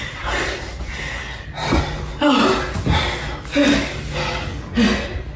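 A woman's breathless laughter and gasps, in about six short bursts spaced roughly half a second to a second apart.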